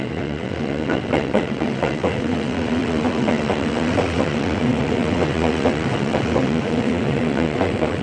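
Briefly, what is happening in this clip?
Diesel train approaching and running past.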